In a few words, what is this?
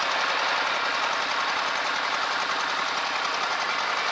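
tractor engine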